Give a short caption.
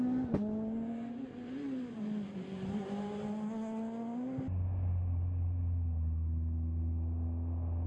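Skoda Fabia S2000 rally car's engine revving hard as the car approaches and passes, its pitch rising and dropping through gear changes.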